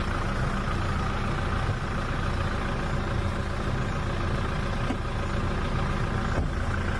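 Car engine idling steadily with the air conditioning switched on, a constant low hum that holds its pitch throughout.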